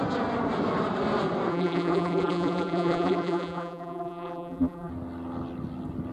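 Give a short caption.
Propeller aircraft passing low overhead: a loud engine and propeller drone whose pitch slides downward as it goes by.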